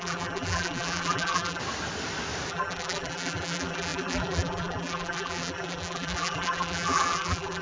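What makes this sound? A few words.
wind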